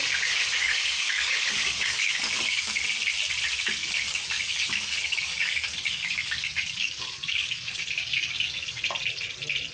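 Fish frying in hot oil in an iron kadhai: a steady sizzle thick with small crackles and pops, easing off a little in the second half.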